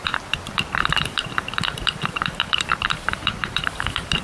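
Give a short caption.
Close-miked fingertip scratching and rubbing, rapid and continuous, as in ASMR massage sounds.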